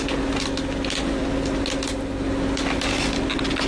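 Hands handling plastic candy-kit packaging, making scattered light clicks and crinkles at an irregular pace, over a faint steady hum.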